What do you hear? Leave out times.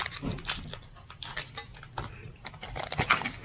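Foil Pokémon booster pack wrapper crinkling and tearing as it is opened by hand: a run of irregular sharp crackles.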